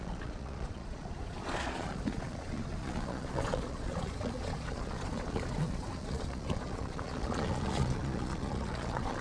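Kayak paddles dipping into calm seawater, with water trickling off the blades and lapping at the hull; a few stronger strokes stand out now and then.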